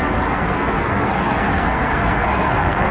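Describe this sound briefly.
Distant Airbus A320 jet airliner on approach to land, a steady far-off engine rumble and hiss.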